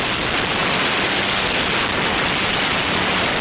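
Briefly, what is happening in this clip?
Model airplane glow engine and air rushing over the onboard microphone, loud and overdriven.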